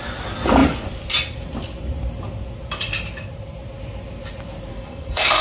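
A few scattered knocks and clinks over a low background. The loudest comes near the end, with another about a second in.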